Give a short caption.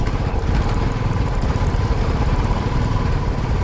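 Motorcycle engine running steadily as the bike is ridden along a road, with a dense low rumble and no let-up.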